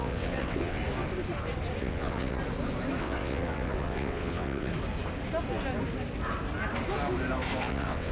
220429 1835 FR FlowerMarket
Flower Market at Nice, France (binaural, please use headset for 3D effects).
The flower market is one of the place you have to visit in Nice. There, you can find flowers, of course, but also vegetables, fruits, perfumes, and many delicious food and traditional products from south-east of France.
Here, I’m walking through the market, to let you hear its typical atmosphere, with sellers, buyers from different countries, and other sounds you would normally hear in a French market.
Recorded in April 2022 with an Olympus LS-P4 and Ohrwurm 3D binaural microphones.
Fade in/out and high pass filter at 60Hz -6dB/oct applied in Audacity.
ambience, atmosphere, binaural, buyers, field-recording, flower-market, France, French, language, market, Nice, outdoor, people, sellers, soundscape, tourists, traditional, typical, vendors, voice